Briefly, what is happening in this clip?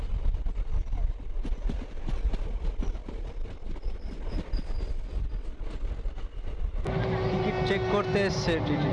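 A passenger express train running, heard from its open coach doorway: a steady low rumble with a stream of wheel clicks over the rail joints as it picks up speed.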